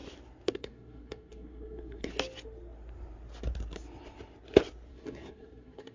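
Cardboard product box being handled and pried open by hand: scattered clicks, scrapes and rustles of cardboard, with one sharper knock about four seconds in.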